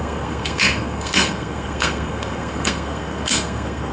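Sharp metallic clicks of pliers working on a tractor starter motor's drive end as a plastic part is pulled off the armature shaft. There are three loud clicks, about a second in, a half-second later and near the end, with fainter ones between.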